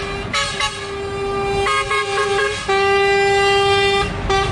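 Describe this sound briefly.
Truck horns sounded over and over in short toots and longer blasts as lorry tractor units drive by, over the running of their diesel engines.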